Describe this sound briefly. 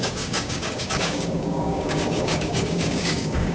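Utility knife cutting and scraping through the pressed-cardboard backing of a car's rear parcel shelf: a run of short, scratchy strokes and small clicks.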